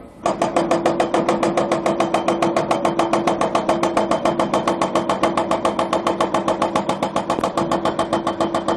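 Excavator-mounted hydraulic breaker hammering rock, a fast steady train of about ten blows a second over the hum of the machine's engine. It starts about half a second in and cuts off suddenly near the end.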